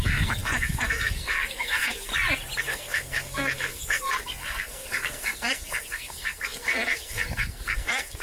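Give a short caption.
Ducklings peeping in a rapid, continuous chatter, with occasional louder, lower calls from adult ducks.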